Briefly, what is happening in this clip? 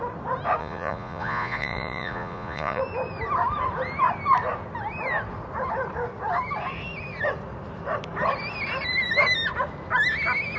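A pack of stray dogs barking and yelping.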